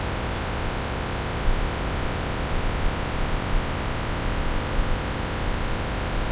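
Soft clicks of a computer mouse, a dozen or so irregular taps starting about two seconds in, over the steady faint hiss and hum of a desk microphone.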